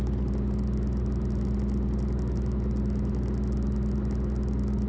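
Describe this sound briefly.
Car driving at steady highway speed: an even low rumble of road noise under a constant engine hum.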